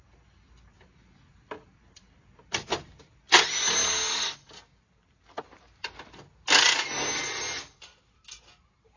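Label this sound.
cordless drill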